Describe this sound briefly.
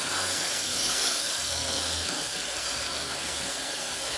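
Pressurised CO2 hissing steadily out of an Umarex HDX 68 less-lethal shotgun's two 12-gram CO2 cartridges as the gun is degassed with its pin held down, easing off slightly as the gas bleeds out.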